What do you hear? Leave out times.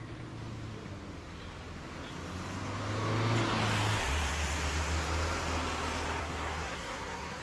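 A motor vehicle drives past on a wet road.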